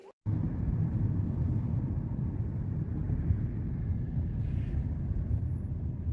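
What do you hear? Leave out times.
Car cabin noise while driving.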